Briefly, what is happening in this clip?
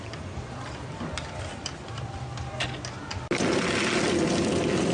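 Scattered light clicks and rustles of dry wood shavings being arranged in the forge.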